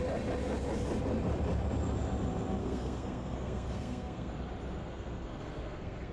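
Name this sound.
train horn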